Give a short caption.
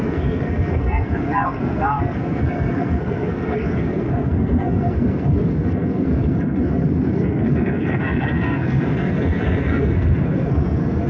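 Automatic tunnel car wash heard from inside the car: a steady, loud rush of noise from the wash equipment working over the car.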